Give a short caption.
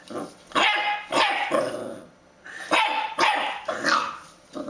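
Puppies barking repeatedly. First a dachshund puppy barks at a toy pig.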